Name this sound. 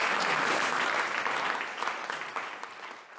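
audience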